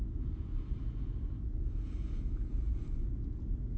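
Steady low rumbling hum of a space-station ambience bed, with a couple of faint soft hisses over it.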